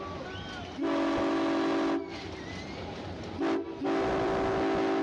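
Locomotive air horn on GE 80-ton switcher #113 sounding the grade-crossing signal: the end of one long blast, then another long blast, a short one and a final long one, each a steady multi-note chord. The train's running rumble carries on between the blasts.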